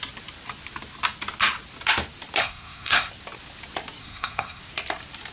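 Plastic housing of a PS5 power supply being pressed shut: a scatter of faint ticks, then four sharp plastic clicks about half a second apart, about one and a half to three seconds in, then a few faint ticks.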